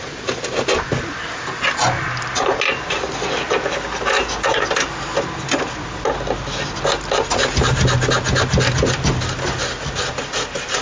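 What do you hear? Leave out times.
Hands fitting rubber seals and plastic trim around a car's wiper spindles: irregular clicks, taps and rubbing as rubber and plastic parts are pressed and worked into place.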